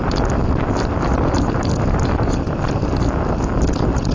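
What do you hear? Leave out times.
Mountain bike being ridden over a rough dirt trail: wind buffeting the microphone over continuous tyre and frame rattle with frequent knocks.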